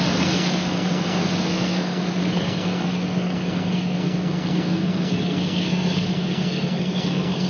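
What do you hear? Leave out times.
Steady low drone of amphibious vehicle engines running in the water.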